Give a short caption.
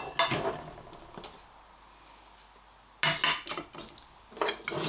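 Stoneware plates being set down and moved among other crockery on a table, clinking and clattering against each other.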